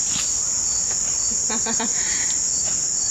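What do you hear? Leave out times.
Insects droning in the woods: a steady, high-pitched, unbroken trill, with a few faint clicks over it.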